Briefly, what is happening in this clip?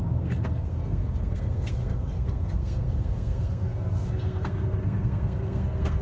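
Low, steady rumble of a moving road vehicle heard from inside the cabin, with scattered light clicks and knocks.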